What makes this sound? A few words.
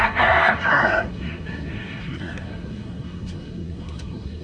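rooster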